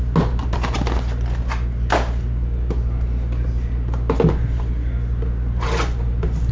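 Cardboard trading-card boxes being handled and opened by hand: a handful of short taps, scrapes and rustles of cardboard and wrapper, over a steady low hum.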